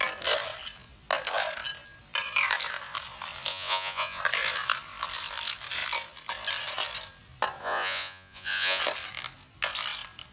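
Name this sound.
scraping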